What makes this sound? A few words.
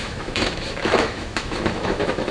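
dash pad handling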